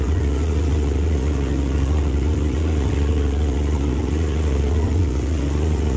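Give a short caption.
Boat engine running steadily, heard from on board, with a high thin whine over the engine note.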